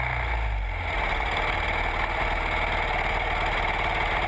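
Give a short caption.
Yamaha YZ250F's single-cylinder four-stroke engine, heard up close from a camera mounted on the bike, revving up and falling back again and again as it is ridden along a dirt trail.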